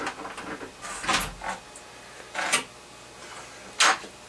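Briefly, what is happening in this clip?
A string of short, scattered knocks and clatters.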